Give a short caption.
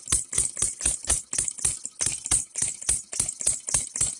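Engine DIY 'three-stroke' model gasoline engine running.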